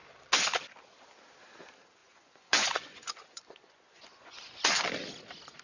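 Shotgun firing at doves in flight: three shots about two seconds apart, each with a short echoing tail.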